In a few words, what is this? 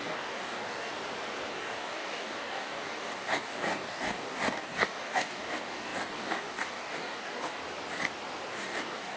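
knife splitting wood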